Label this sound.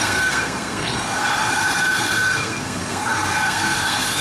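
machinery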